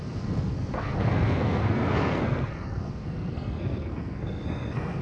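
Wind buffeting the microphone during paragliding flight, a steady rush that swells into a louder gust in the middle. Near the end a few faint, short, high beeps from the paraglider's variometer sound over the wind, one of them gliding upward in pitch.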